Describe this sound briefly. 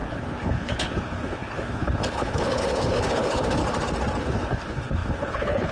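Bowl gouge cutting the inside of a spinning maple bowl on a wood lathe, over the steady run of the machine.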